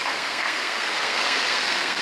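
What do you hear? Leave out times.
Short chirping bird calls, scattered and unevenly spaced, over a faint steady hiss of outdoor ambience.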